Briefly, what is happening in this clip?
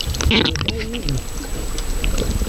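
Muffled underwater noise from a camera held below the surface among snorkelers: irregular bubbling and gurgling, with clicks and knocks from the camera and fin kicks moving the water.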